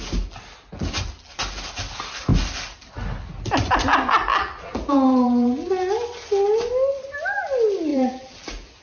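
Excited dog vocalizing: one long, wavering whine-howl that climbs and falls in pitch for about three seconds, after a short cluster of quick sharp yips and some rustling of play on the rug.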